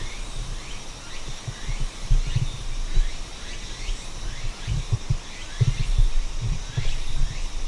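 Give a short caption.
Woodland ambience: birds chirping again and again in short falling calls over a steady, faint insect buzz.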